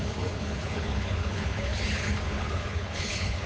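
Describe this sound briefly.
Loaded coal hopper cars of a freight train rolling past: a steady, loud low rumble of steel wheels on rail.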